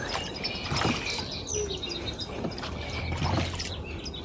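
Small birds chirping and calling over and over, with a few light knocks and a steady low hum underneath.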